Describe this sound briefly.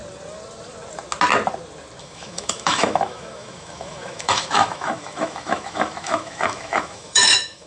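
A metal ladle stirring crêpe batter in a glass bowl, with irregular clinks and scrapes against the glass.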